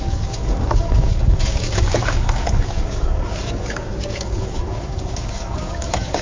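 Hands crushing soft blocks of cement under water in a basin: water sloshing and splashing, with short wet crackles as the crumbling cement breaks apart.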